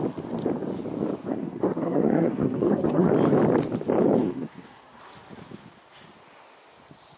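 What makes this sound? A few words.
rustling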